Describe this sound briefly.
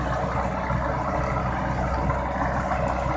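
New Holland tractor on steel crawler tracks, its diesel engine running steadily as it pulls a rotary tiller through a flooded rice paddy; the sound eases slightly as the tractor draws away.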